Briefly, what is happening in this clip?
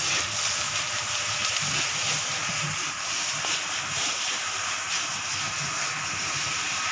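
A steady hiss.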